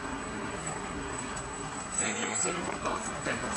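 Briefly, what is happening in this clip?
Steady low rumble of a car engine running on the street.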